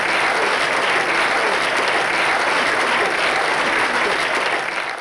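Audience applauding steadily in a theatre, cut off abruptly at the very end.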